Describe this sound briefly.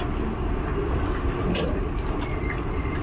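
Sliced onions frying in coconut oil in a large uruli over a gas flame: a steady sizzle with a few sharp pops.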